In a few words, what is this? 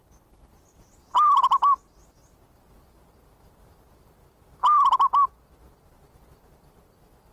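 dove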